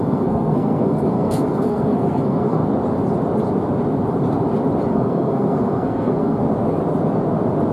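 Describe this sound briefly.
Steady in-flight cabin noise of an Airbus A350-900, a constant rush of airflow and engine rumble.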